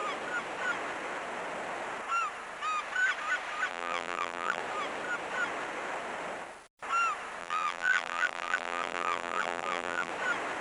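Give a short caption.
A flock of birds calling over a steady wash of surf.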